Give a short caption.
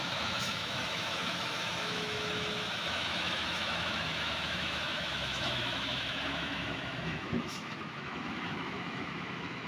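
Heavy Mitsubishi diesel truck engine running slowly at low revs as the truck creeps round a tight bend, over steady traffic noise from the wet road.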